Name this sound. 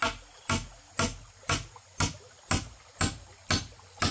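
chopping tool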